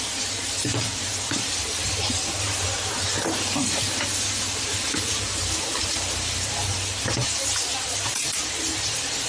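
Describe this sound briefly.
Scattered sharp plastic clicks and taps from handling a keypad mobile phone, as its back cover is snapped off and the phone and cover are set down on a rubber work mat, over a low steady hum.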